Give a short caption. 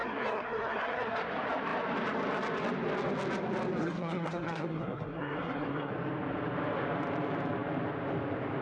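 F-22 Raptor fighter jet's engines, loud and steady with a crackling edge, as the jet flies a display pass.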